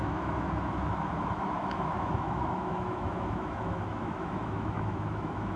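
Light-rail train running through a tunnel, heard from inside the car: a steady rumble of wheels on rail and running gear, a little brighter for a couple of seconds about half a second in.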